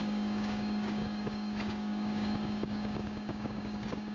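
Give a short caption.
Outboard motor of a G3 Sportsman 1810 aluminum bass boat running at wide-open throttle near its 48.5 mph top speed. A steady high engine note creeps slightly higher in pitch, over wind and water noise.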